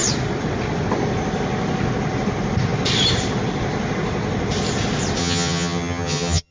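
Screen-printing shop machinery running with a steady hum, broken several times by short downward-sweeping hisses of air from the press's pneumatic valves. The sound cuts off abruptly near the end.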